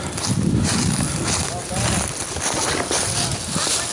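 Footsteps crunching through dry fallen leaves, a run of irregular steps.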